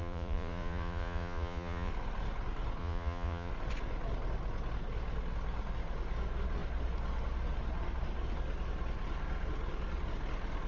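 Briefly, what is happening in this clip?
Force Cruiser diesel engine idling steadily while hydroxy gas from a decarbonizing machine is drawn in through its air filter to burn off carbon deposits.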